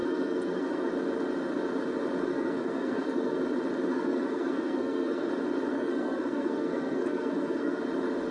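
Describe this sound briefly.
Volvo crawler excavator's diesel engine running steadily.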